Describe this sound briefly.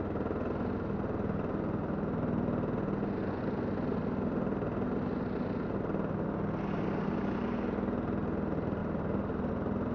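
Husqvarna LTH 174 lawn tractor's engine running at a steady pitch while mowing, together with the towed ATV flail mower cutting grass.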